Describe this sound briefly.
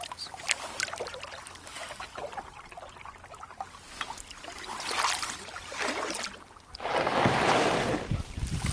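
Kayak paddle strokes: the blades dipping and splashing in the water and dripping, in an uneven run of small splashes.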